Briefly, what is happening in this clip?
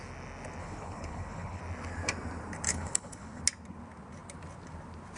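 Scattered light metallic clicks and clinks as hands handle the coolant outlet housing on a car engine, over a steady low hum.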